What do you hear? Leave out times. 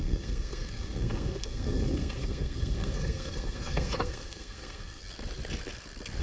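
Hope HB160 mountain bike descending a rough dirt singletrack: a continuous heavy rumble from the tyres and bike over the ground, broken by sharp knocks and rattles over bumps.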